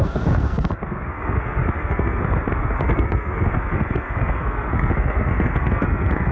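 Heavy wind buffeting on a phone microphone, with road noise from a moving vehicle, a dense gusty rumble that turns duller about half a second in.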